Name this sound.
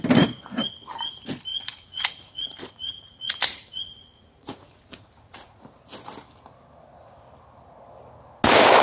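pistol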